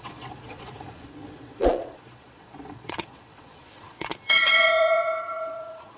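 The steel slide plate over the bobbin case of a Butterfly sewing machine being worked open and shut: a sharp knock about one and a half seconds in, two lighter clicks, then a metallic clang that rings like a bell for about a second and a half.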